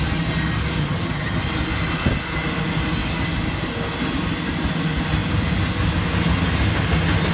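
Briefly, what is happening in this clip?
Double-stack intermodal freight train's container well cars rolling past.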